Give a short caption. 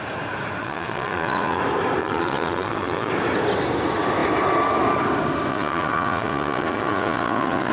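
An aircraft passing overhead.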